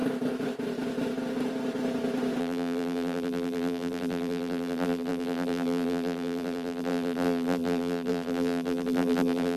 ultra-long-90second-drumroll ceremony
90 second version of a drum roll for request. Extended.
Sound ID is: 569906